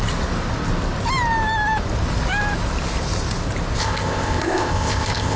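A cat meowing twice, a longer call that falls slightly about a second in and a short one about a second later, over a steady low rumble.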